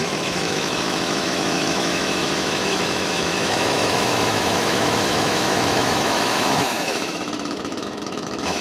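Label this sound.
chainsaw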